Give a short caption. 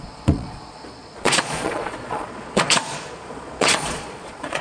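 DeWalt pneumatic coil nailer driving nails into a rough-sawn barn-board window trim board.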